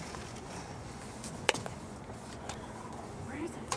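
Footsteps on playground gravel, with a sharp click about halfway through and a short vocal sound near the end.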